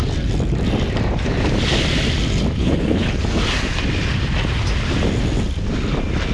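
Heavy wind buffeting the microphone over the steady rush and splash of water churning along the side of a moving boat.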